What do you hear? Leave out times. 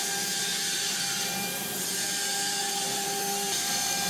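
CNC router spindle running with a steady high whine while a fine engraving bit carves a relief pattern into a wooden board, the rasp of the cut under the whine.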